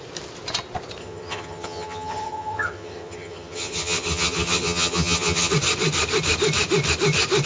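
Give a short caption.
Silky BIGBOY2000 folding pull saw cutting through a small pine trunk in quick, regular strokes.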